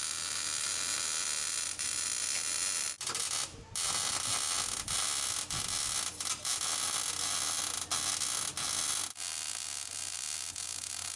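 Wire-feed (MIG) welding arc sizzling steadily as beads are laid on a steel patch. Several brief breaks as the trigger is let off and pulled again, and the arc stops about half a second before the end.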